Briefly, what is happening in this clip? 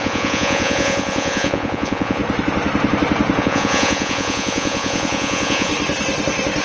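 Engine of a vehicle-mounted mobile circular sawmill running steadily, driving a large saw blade. Several times the blade cuts through timber, adding a hissing cutting noise over the engine.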